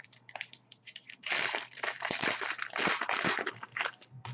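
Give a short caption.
Foil trading-card pack wrapper being crumpled by hand.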